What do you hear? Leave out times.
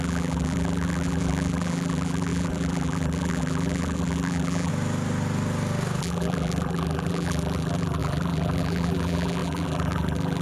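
Remote-controlled lawnmower's small gasoline push-mower engine running steadily at speed.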